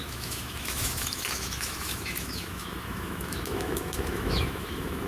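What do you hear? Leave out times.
Small wood fire crackling in a Bushbox XL folding wood-burning stove, with many short snaps and clicks.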